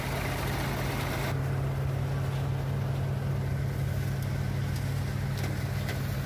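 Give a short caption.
Tractor diesel engine running steadily at constant speed, driving a groundnut thresher as it works through peanut vines.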